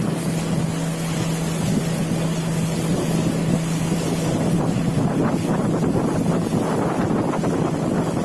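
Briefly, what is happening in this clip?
Outboard motor of a river longboat running steadily under way, with wind and water rushing past.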